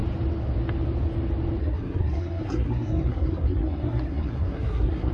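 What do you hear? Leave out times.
Steady low room rumble of a large exhibition hall, with a faint constant hum and a few faint ticks.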